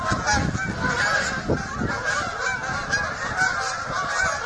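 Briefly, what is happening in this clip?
A large flock of Canada geese honking continuously as they take off from the water and fly overhead.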